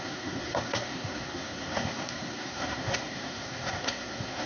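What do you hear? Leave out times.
Sparse light clicks and taps of kitchen utensils and dishes during food preparation, a handful of short sharp knocks over a faint hiss.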